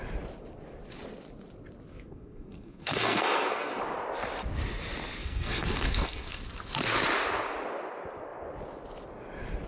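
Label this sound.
shotgun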